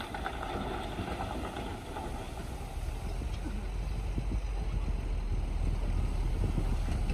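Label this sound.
heavy machinery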